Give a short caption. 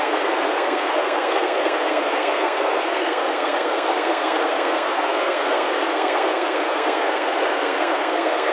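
Shallow rocky mountain stream rushing over boulders in small rapids, a steady, even rush of water.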